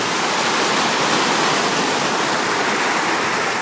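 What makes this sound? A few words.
rain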